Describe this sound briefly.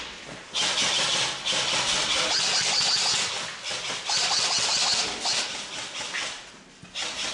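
Airsoft rifles firing full-auto.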